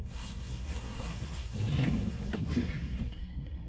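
Inside a car: a steady low rumble, with soft knocks and rustling about two seconds in, a brief click, and a faint thin tone near the end.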